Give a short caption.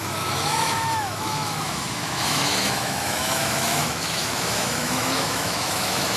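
Several full-size derby cars' engines running hard and revving as they race round a figure-8 track, their pitch rising and falling over and over.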